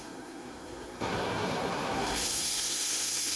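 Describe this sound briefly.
Eastwood Versa Cut 60 plasma cutter cutting through a rusty steel truck frame, its arc and air jet making a steady loud hiss.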